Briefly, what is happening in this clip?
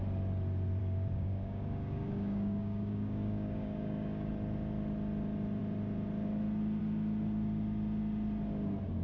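Engine of an outrigger fishing boat running steadily, a loud low drone whose pitch sways slightly now and then.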